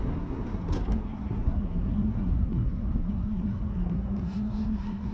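Steady rumble of riding a bicycle along a paved path, with a low steady hum that drops in pitch briefly around three and a half seconds in and a short click about half a second in.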